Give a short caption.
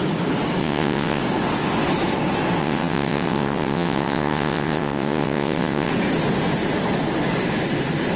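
Twin Pratt & Whitney F119 turbofans of an F-22 Raptor on landing approach and rollout: a loud, steady rush of jet noise with a thin high whine over it.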